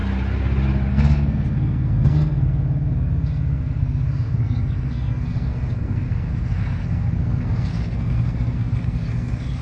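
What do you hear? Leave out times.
Off-road vehicle engine running at low speed over a muddy, rutted dirt track, with steady engine hum and tyre and road noise.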